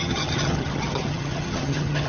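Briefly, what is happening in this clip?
A handful of light metallic clinks and knocks, spaced irregularly.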